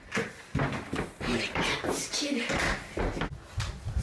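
Interior door being handled, followed by a quick run of footsteps and bumps on carpeted stairs, heard as a string of sharp knocks.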